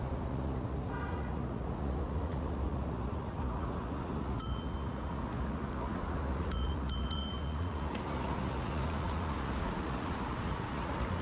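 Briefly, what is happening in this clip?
Steady city traffic mixed with low wind rumble on the microphone of a moving electric scooter.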